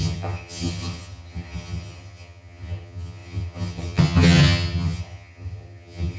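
A body hitting gym mats in an aikido breakfall as a child is thrown, one loud thud about four seconds in, with fainter soft knocks and rustles before it.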